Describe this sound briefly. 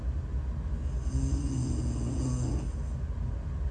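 A sleeping woman snoring.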